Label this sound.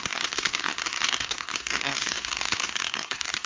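firework fountain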